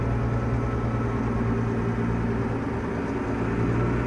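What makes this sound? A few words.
truck engine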